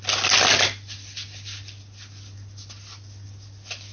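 Tarot cards being shuffled by hand: a brisk burst of shuffling just after the start, then faint scattered flicks and slides of the cards.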